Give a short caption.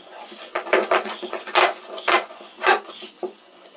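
Hands working a wooden block and strips of tape on a workbench: a string of short scrapes, rubs and knocks as the block is set down and turned and the tape is peeled and pressed on, with quiet gaps between.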